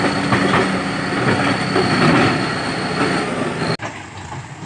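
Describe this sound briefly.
Landini farm tractor's diesel engine running as it pushes and grades soil with its front loader bucket.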